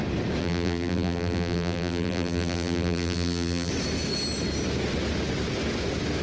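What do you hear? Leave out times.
Freight cars of a CSX mixed freight train rolling past close by: a steady heavy rumble of steel wheels on rail, mostly covered hopper cars. High, thin wheel squeals come and go several times.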